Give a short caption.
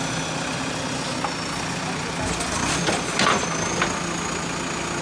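JCB backhoe loader's diesel engine running steadily as the front loader bucket pushes through mud. A thin high whine wavers in pitch above it, and there are a few sharp knocks.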